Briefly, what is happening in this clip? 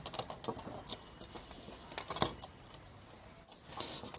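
Scattered light clicks, taps and scrapes of a screwdriver and wires being handled on a wooden tabletop as wires are fastened under small terminal screws.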